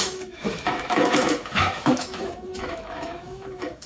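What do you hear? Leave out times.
Tape being peeled off the air conditioner unit.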